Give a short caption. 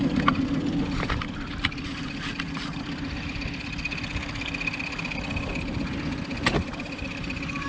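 Boat's Mercury outboard motor running steadily, a low even pulsing hum with the boat under way.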